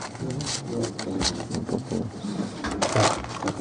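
Bundles of paper banknotes rustling and crackling in the hands as they are held and flipped through, in short bursts, with quiet voices murmuring underneath.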